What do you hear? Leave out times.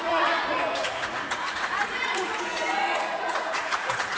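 Sports-hall crowd ambience: distant voices of players and spectators calling out, with scattered light footsteps and clicks on the wooden court.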